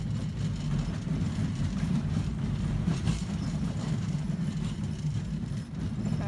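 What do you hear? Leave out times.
Small kids' roller coaster train running along its steel track: a loud, steady low rumble with scattered rattles.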